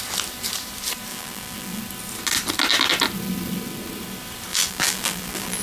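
Gloved hands scraping and rustling in compost while setting soil blocks into small plastic pots: faint scrapes early on, a short run of scratching about two and a half seconds in, and two brief scrapes near the end.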